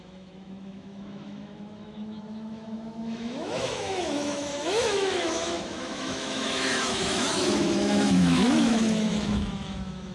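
Motorcycle engines revving hard and accelerating through the gears as they pass, the pitch climbing and dropping with each shift. The sound builds to its loudest about two thirds in, then fades away.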